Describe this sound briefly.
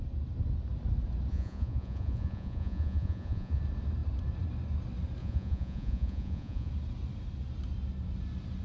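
Steady low rumble of a car's engine and road noise heard inside the cabin while driving.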